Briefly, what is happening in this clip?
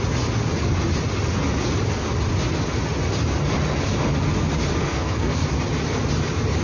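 Istobal M9+ rollover car wash gantry running its active-foam pass: a steady hiss and rumble of the machine and spray.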